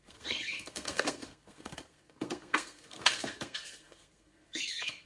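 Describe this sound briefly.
Cardboard board-game components and the game box being handled: tiles and boards sliding, tapping and rustling in several short bursts with pauses between.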